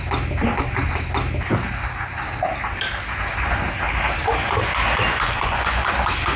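Hot oil crackling and popping around pork ribs frying in a pan: irregular sharp pops that come thicker from about halfway through, over a faint low steady hum.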